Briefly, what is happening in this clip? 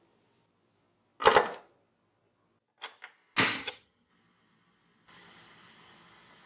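Sharp knocks and clicks of potato pieces and utensils in the kitchen.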